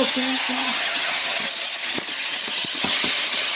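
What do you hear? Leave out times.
Minced garlic sizzling in hot oil in a frying pan while a metal spatula scrapes and taps the pan.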